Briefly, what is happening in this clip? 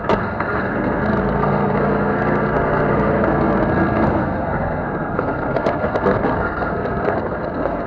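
Off-road buggy engine running under load, heard on board, its note rising and falling as it is driven along rough tracks. Scattered sharp knocks and rattles run through it.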